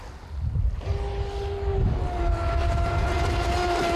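AquaCraft Revolt 30 fast-electric RC boat's brushless motor whining at full speed. The steady high whine begins about a second in and drops a little in pitch about two seconds in.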